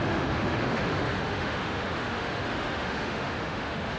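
Falcon 9 rocket's nine Merlin first-stage engines firing at liftoff: a steady, dense rumble that eases slightly in level toward the end.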